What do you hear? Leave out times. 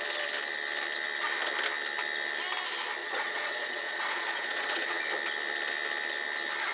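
Construction work noise.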